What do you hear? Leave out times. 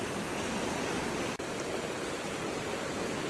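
Waterfall rushing steadily.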